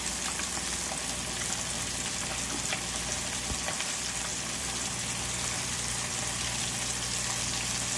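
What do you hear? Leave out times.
Floured arakabu (marbled rockfish) pieces deep-frying in hot oil.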